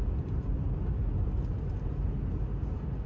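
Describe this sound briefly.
Car interior engine and road rumble.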